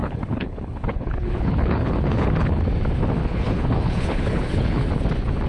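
Wind buffeting a phone's microphone while moving along a road: a loud, steady rumble with no distinct events.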